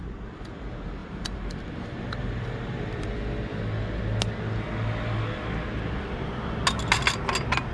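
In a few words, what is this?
brake shim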